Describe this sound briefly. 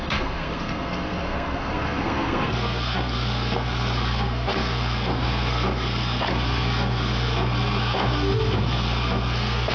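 Desktop printer printing.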